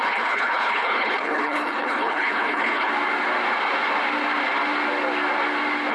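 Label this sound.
radio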